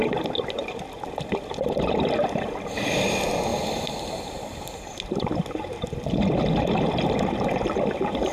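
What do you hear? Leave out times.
Scuba diver breathing through a regulator underwater: a short hissing inhale.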